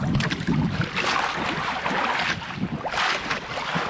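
Sea water slapping and splashing against a small fishing boat's hull, with wind buffeting the microphone. Two louder splashes come about a second in and near the three-second mark.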